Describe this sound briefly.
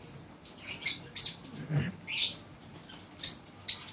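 Fischer's lovebirds chirping.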